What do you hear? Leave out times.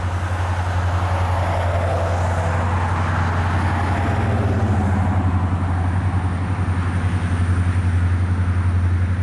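Diesel-electric freight locomotive, an EMD SD40-2 with its 16-cylinder two-stroke turbocharged engine, approaching at track speed with a steady low rumble that slowly grows louder as it nears and passes.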